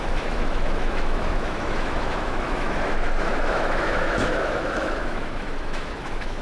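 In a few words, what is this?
street ambience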